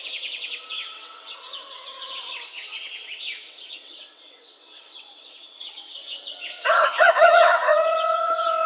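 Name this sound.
rooster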